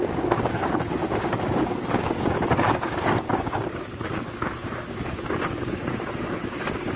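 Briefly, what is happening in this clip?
A boat's engine running steadily, with a constant hum under a rush of wind and water noise.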